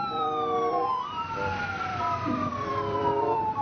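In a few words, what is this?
siren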